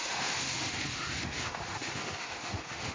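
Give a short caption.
Wind buffeting the microphone and water rushing past the hull of a motorboat under way, over a steady low engine drone.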